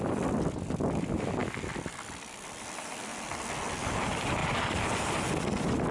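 Mountain bike riding down a dirt and rock trail: tyres rolling and the bike rattling over rocks, with wind buffeting the microphone. The noise drops for a moment about two seconds in, then builds again.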